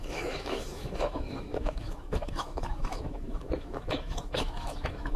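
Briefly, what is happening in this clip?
Close-miked eating of crisp, syrup-glazed fried flat cakes: crunchy bites, crackles and wet chewing, the crust tearing between bites.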